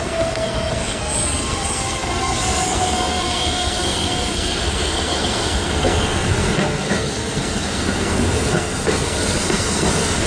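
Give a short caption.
Keihan 3000-series electric train passing through without stopping, rolling through the points.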